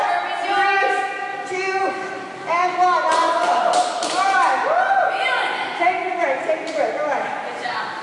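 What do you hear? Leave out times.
People's voices talking throughout, not made out as words, with a few thuds or taps.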